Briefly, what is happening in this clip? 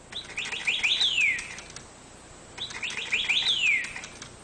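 Sound-activated toy bird playing recorded birdsong through its small speaker: bursts of high chirping phrases with short gaps, including a fast even trill, a few short lower whistles and quick downward-sweeping calls. The same opening phrase comes back several times.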